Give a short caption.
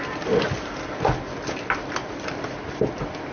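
Raw pork shoulder being handled and shifted on a wooden cutting board: a few soft knocks and wet slaps of meat against wood at irregular intervals.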